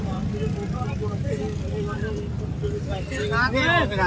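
Busy street market background: a steady low rumble of motorcycle and auto-rickshaw engines under faint, distant voices, with a short rising-and-falling call near the end.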